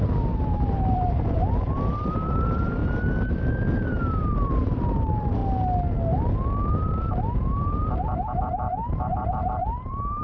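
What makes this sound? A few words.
siren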